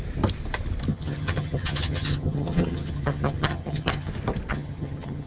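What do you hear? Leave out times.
Wind rumbling on the microphone, with a run of short, irregular clicks and knocks from rod and reel handling while a hooked fish is fought from the boat.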